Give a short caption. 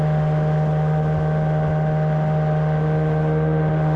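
Yamaha water-jet outboard motor on a boat under way, running at a steady speed with an unchanging pitch.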